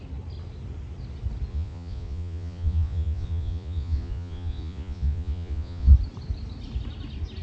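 Small birds chirping now and then over a low, uneven rumble, with one brief louder thump about six seconds in.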